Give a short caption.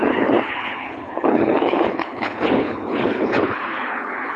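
Road traffic passing close by: a steady roar of engines and tyres that swells several times as vehicles go past.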